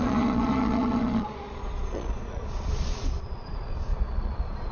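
Diesel engine of an 8x8 trial truck working hard up a steep climb, held at steady revs until about one and a half seconds in, then dropping off to a lower rumble. After that come two short hisses of released air, and a faint whistle falls slowly in pitch.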